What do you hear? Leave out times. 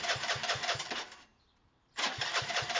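Gilera DNA 125's single-cylinder engine being cranked on the electric starter.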